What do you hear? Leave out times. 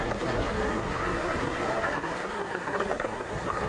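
Wind buffeting the microphone while an ENGWE X24 e-bike rolls over rough off-road ground, with many short rattles and knocks from the bike.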